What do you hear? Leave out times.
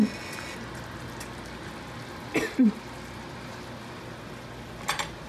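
Several short knocks of kitchen utensils on a stainless steel pot and a cutting board, the first with a brief metallic ring, over a steady low hum. Brief voice sounds follow the first two knocks.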